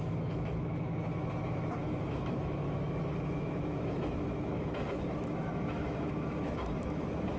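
Kanto Railway Joso Line diesel railcar running along the line, heard from inside the car: engine drone with wheel and rail noise. The drone drops lower in pitch about halfway through, with a faint high wheel squeal.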